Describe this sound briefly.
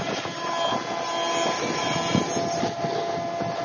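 Wood lathe running with a hand-held turning chisel cutting a spinning wooden cup blank: a steady motor whine under the hiss and scraping of the tool shaving the wood.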